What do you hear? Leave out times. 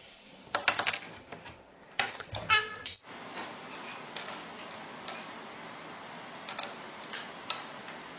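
A metal fork and a bottle cap clinking and knocking against a wooden tabletop as they are handled.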